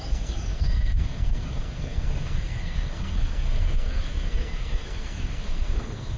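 Wind buffeting the microphone in uneven gusts, easing off near the end, with a few faint bird chirps.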